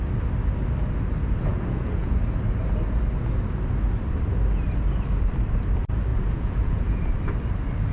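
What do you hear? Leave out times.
Steady low rumble of city traffic, with no distinct event standing out.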